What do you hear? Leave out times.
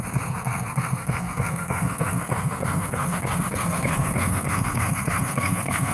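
Model vertical single-cylinder steam engine running under steam, its exhaust chuffing in a quick, even rhythm over a steady high hiss.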